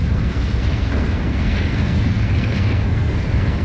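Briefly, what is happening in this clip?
Freight train rolling past close by.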